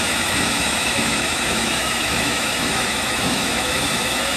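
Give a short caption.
Steady, loud hiss of steam escaping from a fitting on top of the boiler of CNJ 113, a 1923 ALCO 0-6-0 B7 switcher steam locomotive, with the boiler under steam during its fire-up.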